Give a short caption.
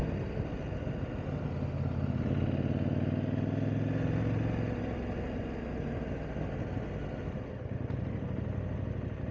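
KTM 890 Adventure R's parallel-twin engine under way.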